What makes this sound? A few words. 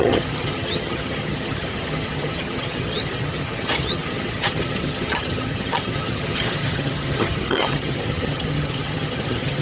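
bird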